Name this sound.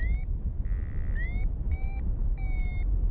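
variometer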